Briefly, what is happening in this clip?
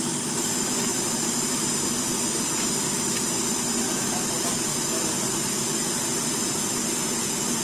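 Steady outdoor forest ambience.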